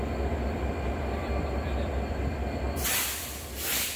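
Local passenger train coaches rolling past close by, a steady low rumble of wheels on the rails that drops away as the last coach passes. Near the end come three short, loud hisses.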